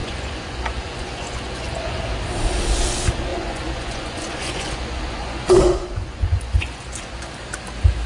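Potter's wheel running with a steady low hum while wet clay and water are worked. There is a short hiss about two and a half seconds in, a sharp knock with a brief ring about five and a half seconds in, and a few softer thuds after it.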